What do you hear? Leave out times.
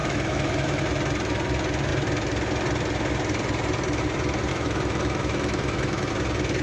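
Diesel farm tractor engine running close to the microphone, with other tractors working nearby.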